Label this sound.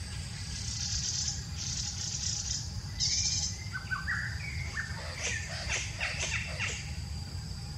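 animal calls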